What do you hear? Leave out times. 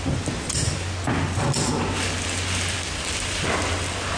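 Salt trickling and spilling from cut stocking pouches onto a wooden floor.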